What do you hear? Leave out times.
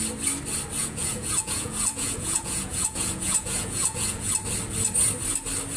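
Hacksaw cutting through the metal steerer tube of an old BMX fork in quick, even back-and-forth strokes.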